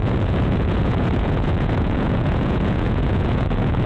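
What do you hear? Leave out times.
Propeller and motor of a radio-controlled Super Cub model plane, heard from its onboard camera and buried under heavy wind rushing over the microphone as it takes off from the water and climbs. A steady loud rushing noise with no clear pitch.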